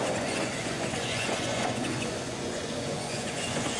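Two radio-controlled monster trucks driving fast on concrete: a steady whir of motors and drivetrains mixed with tyre noise.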